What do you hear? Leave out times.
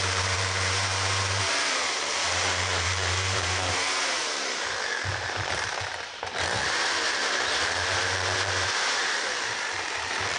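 Electric hand drill with a long bit boring into a bowling ball's shell and core around a thumb insert, running in long stretches with a few short stops.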